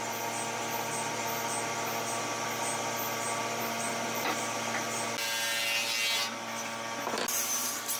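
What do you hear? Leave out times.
Power tool working wood.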